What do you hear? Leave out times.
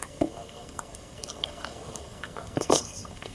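People chewing honeycomb and mango popping boba: scattered wet mouth clicks and small pops.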